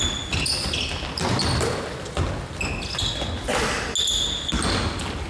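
Basketball players' sneakers squeaking in short high chirps on a hardwood gym floor, mixed with a basketball bouncing and footfalls as players move through a drill.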